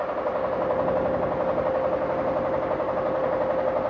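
Fishing boat's engine running steadily, with an even, rapid low chugging and a constant hum.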